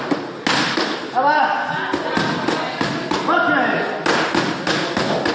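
Boxing gloves punching focus mitts: sharp smacks in quick runs of two to four, more than a dozen in all.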